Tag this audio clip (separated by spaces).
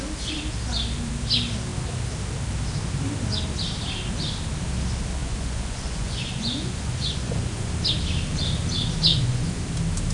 Ambience Garden Village